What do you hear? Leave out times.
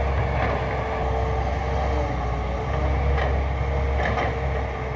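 Caterpillar 312B hydraulic excavator's diesel engine running steadily under working load, with a wavering whine over the low engine hum. A few sharp knocks stand out now and then as it digs and loads a dump truck.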